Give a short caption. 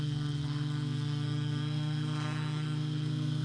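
Quadcopter's electric motors and propellers running in a hover: a loud, steady buzzing hum of several pitches held level, picked up by the camera mounted on the craft.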